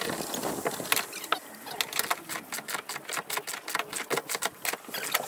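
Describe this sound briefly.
Socket ratchet clicking in rapid runs as seat-mounting bolts are worked loose from the van floor.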